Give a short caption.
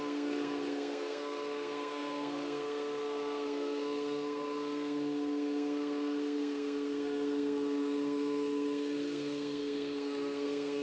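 Pressure washer's engine running steadily under load with a constant hum, over the hiss of high-pressure water spraying from a rotary surface cleaner onto wooden decking.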